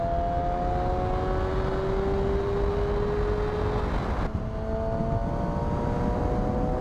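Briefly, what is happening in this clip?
Kawasaki Ninja ZX-6R's inline-four engine pulling under acceleration at motorway speed.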